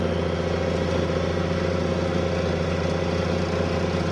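Allis-Chalmers D-19 tractor engine running steadily under load while pulling a plow, an even, unchanging drone.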